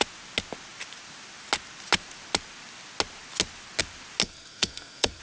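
Hatchet chopping a small piece of wood against a log: about a dozen sharp strikes, spaced unevenly at first, then settling into a steady rhythm of about two and a half a second.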